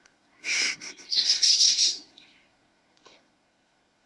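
A kitten hissing twice at a dog nosing at it, a short breathy hiss and then a longer, sharper one, the defensive warning of a cornered cat.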